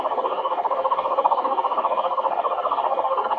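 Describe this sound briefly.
Sony ICF-SW7600G portable radio playing an unidentified signal on 1260 kHz medium wave, received in SSB/USB mode: a steady tone under a dense buzzing band whose pitch drifts slightly up and down, growing a little louder. The uploader suspects it is a utility station.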